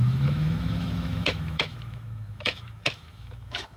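HG P402 RC crawler's electric drive motor and gearbox humming, rising in pitch briefly and then dying away, with several sharp clicks and knocks from the truck. Its battery is running low, the owner thinks. Heard through a camera mounted on the truck.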